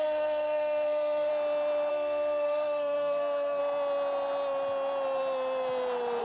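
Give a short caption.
A Brazilian TV football commentator's drawn-out "Goool!" cry for a goal.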